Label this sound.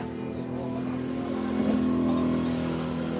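vehicle engine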